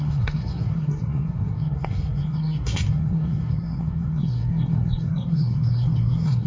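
Small birds chirping over and over in short, falling chirps, over a steady low hum. A few brief sharp knocks or scrapes come through, the clearest about two and a half seconds in.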